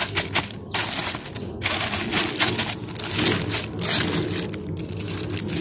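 Clear plastic bags of unhusked paddy rice handled by hand, squeezed and shaken: plastic crinkling over the rustle and crunch of the grains, in a quick uneven run with short pauses about one and two seconds in. The shaking mixes the Trichoderma fungus culture through the rice.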